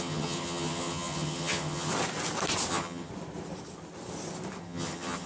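Whiteboard duster rubbing across the board, with two sharp clicks about one and a half and two and a half seconds in. It then goes quieter, with faint marker strokes on the whiteboard as a number is written and circled.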